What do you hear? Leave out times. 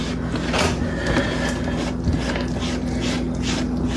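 Spoon stirring thick, simmering milk gravy in a cast-iron skillet.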